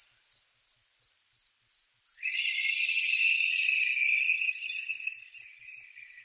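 Crickets chirping steadily, about two to three chirps a second. About two and a half seconds in comes a long, breathy blown-out exhale like wind, loudest at first and fading away over about five seconds.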